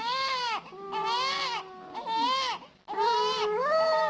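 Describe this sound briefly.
A baby crying in a run of wailing cries, with a Siberian husky howling along in longer, lower held notes that overlap the cries.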